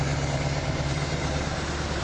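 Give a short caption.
Car engine pulling steadily up a winding hill road, heard from inside the car over tyre and road noise.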